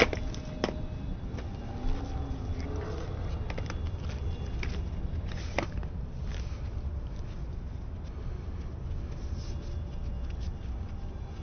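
Steady low background rumble with a few sharp knocks, the loudest right at the start.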